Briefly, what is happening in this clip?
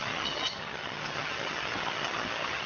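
Steady rushing of water.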